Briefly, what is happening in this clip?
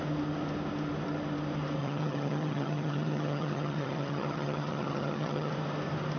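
Automatic atta (wheat flour) mill plant machinery running: a loud, steady mechanical drone with a constant low hum from its electric motors and sifter.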